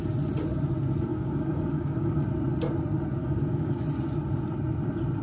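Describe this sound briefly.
A steady low rumble, with a few light clicks of metal tongs against the grill grate and a stainless steel bowl as chicken wings are lifted off the grill.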